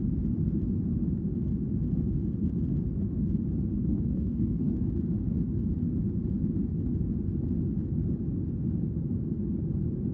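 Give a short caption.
Boeing 737-800's CFM56-7B jet engines at takeoff thrust, heard from inside the cabin: a loud, steady, low rumble.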